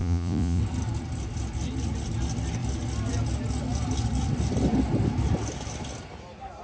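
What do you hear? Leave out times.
A car engine running loudly.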